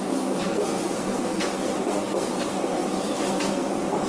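Marker pen writing on a whiteboard: a series of faint, short strokes and taps as words are written.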